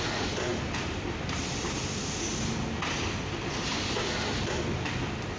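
Rotary zipper doypack filling and sealing machine running: a steady mechanical noise with sharp clacks at uneven intervals as the pouch turret indexes and the stations work.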